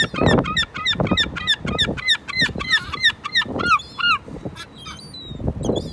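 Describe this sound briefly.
Herring gull calling.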